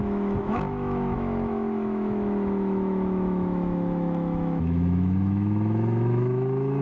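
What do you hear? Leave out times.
Audi R8's V10 engine heard close up at the tailpipe through an aftermarket VelocityAP Supersport stainless-steel X-pipe exhaust, pulling and easing off on the move. Its note climbs and falls, with a sudden drop in pitch at each of several gear changes.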